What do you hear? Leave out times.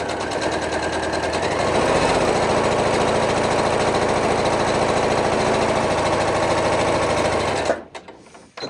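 Scattered light clicks.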